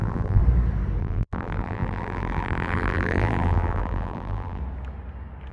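Road traffic noise from a nearby road: a vehicle passing, swelling to a peak about two and a half to three and a half seconds in and then fading. The sound cuts out for an instant about a second in.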